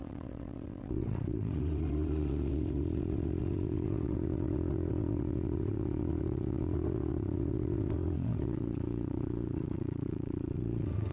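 Trail motorcycle engine running while riding along a gravel road, getting louder about half a second in, with a brief drop in engine pitch about seven and a half seconds in.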